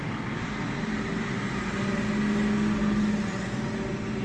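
A steady low motor hum that swells about halfway through and then eases off.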